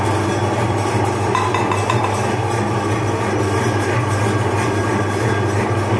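Electric meat grinder's motor running with a steady low hum.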